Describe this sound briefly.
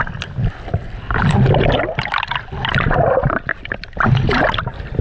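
Seawater splashing and gurgling over an action camera at the sea surface as it bobs in and out of the water, in irregular sloshing surges with many short, sharp splashes.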